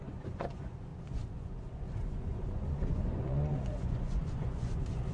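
Citroën C1 engine heard from inside the cabin, pulling away in first gear, its low hum getting gradually louder as it gains speed.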